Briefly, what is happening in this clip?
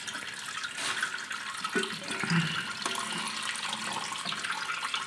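Water running and trickling steadily in a ceramic toilet cistern, with a few faint knocks as the plastic flush valve is handled. The flush valve is not seated properly, so water is getting past it where it should not.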